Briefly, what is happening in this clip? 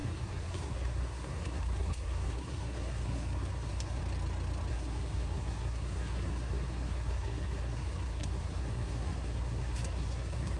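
1954 Allis-Chalmers WD45 tractor engine idling steadily.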